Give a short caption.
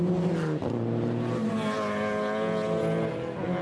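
Several race cars accelerating hard past, engines revving up through the gears: the engine note climbs, drops back at each shift and climbs again, over and over.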